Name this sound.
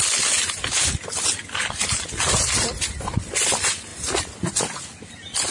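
footsteps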